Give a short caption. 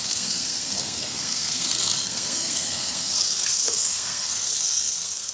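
Running water, a steady hiss of water pouring from a tap or shower head.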